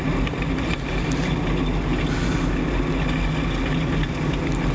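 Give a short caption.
Race truck engine running, heard from inside the cab, with a steady hum and rattle.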